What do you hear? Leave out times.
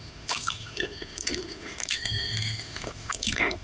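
Drinking soda through a bare metal straw: short sucks, swallows and wet mouth clicks in scattered bursts.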